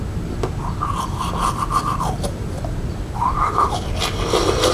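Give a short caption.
A person breathing rapidly and heavily close to the microphone, hyperventilating in uneven rasping bursts.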